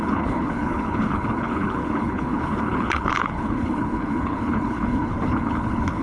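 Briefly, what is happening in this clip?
Mountain bike riding along a city street, heard from a handlebar-mounted camera: a steady rumble of tyres and wind with sharp knocks and rattles as the bike goes over bumps, among car traffic.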